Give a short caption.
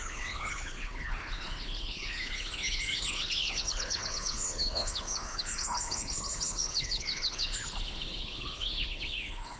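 Several songbirds singing together.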